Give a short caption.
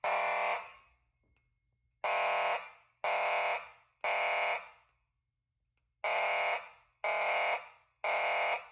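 Gentex fire alarm horn strobes sounding the temporal-3 evacuation code.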